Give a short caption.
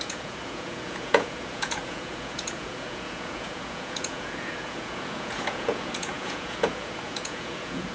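Computer mouse clicks, about a dozen short, faint clicks at irregular intervals, over a faint steady hum.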